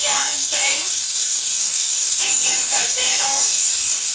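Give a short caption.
Onion and peppers frying in oil in an aluminium pot.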